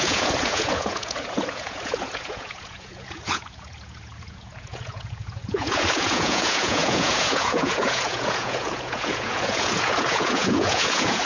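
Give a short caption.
A dog running and bounding through shallow river water, splashing heavily. The splashing comes in two long spells with a quieter lull between them, broken by a single sharp click.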